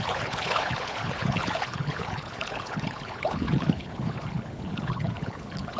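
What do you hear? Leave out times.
Small lake waves lapping and splashing against a rocky shore: a steady wash of water with many small, irregular splashes.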